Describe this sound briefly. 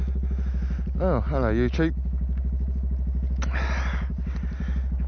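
Honda Grom motorcycle's small single-cylinder engine running steadily while the bike is ridden, heard from a helmet-mounted camera.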